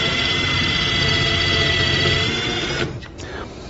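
Cordless drill running at steady speed with a spring-loaded self-centering hinge bit, drilling a pilot hole into plywood through a countersunk hole in an aluminium T-track: a steady motor whine that stops about three seconds in.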